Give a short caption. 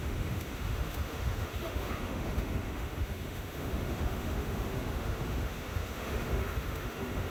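Small waves lapping and washing up onto a sandy beach, with wind buffeting the microphone.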